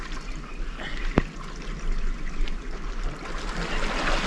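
Water lapping and trickling against a rocky shoreline, a steady wash that grows a little louder near the end, with one sharp click about one and a half seconds in.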